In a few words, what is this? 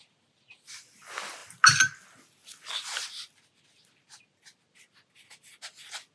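rooster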